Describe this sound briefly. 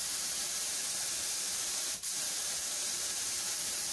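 Gravity-feed compressed-air spray gun hissing as it sprays paint onto an RC car body: two short blasts.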